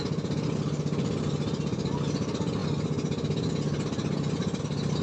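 Outrigger boat's engine running steadily underway at an even pitch.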